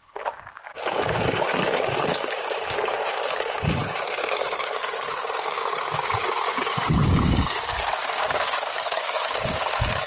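Water pouring from a pipe and splashing onto rocks and into a pond: a loud, steady rushing that starts suddenly about a second in and stops suddenly at the end, with a few low thumps.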